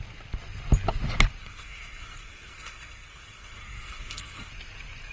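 A cluster of sharp knocks against the boat about half a second in, the loudest two about half a second apart, as the netted salmon is handled, then steady wind and water noise.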